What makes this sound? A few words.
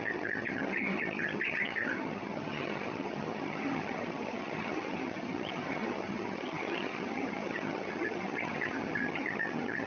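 bird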